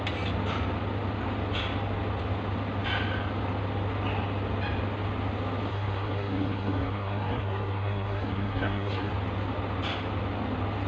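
Steady low electrical or mechanical hum, like a fan or air conditioner running, with a few faint light clicks and rustles from hands pressing epoxy putty at the pipe.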